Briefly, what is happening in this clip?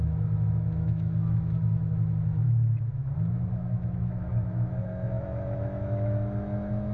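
Honda Civic Type R's turbocharged four-cylinder engine heard from inside the cabin, driven hard on track.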